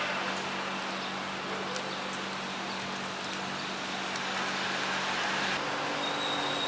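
Street ambience: steady background noise under a low motor hum that changes pitch about five and a half seconds in, with a few faint ticks and, near the end, a thin high tone lasting about a second and a half.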